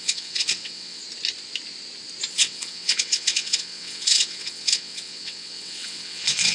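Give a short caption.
Ratchet wrench clicking in short irregular runs and metal clinks as the bolts of a Ford F-350's front brake caliper are worked loose.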